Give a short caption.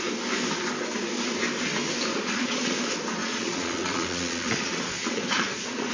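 Cow being milked by hand: squirts of milk hissing into a metal bucket already partly full of milk, over a steady low hum.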